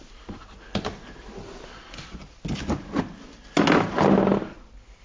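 A sharp knock about a second in, then a few dull thuds and rustling, the loudest cluster about four seconds in.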